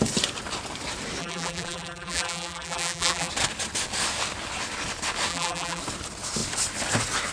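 Paper towel rustling and crinkling under the fingers as it is folded over a straight razor blade and rubbed along it, with many small crackles throughout.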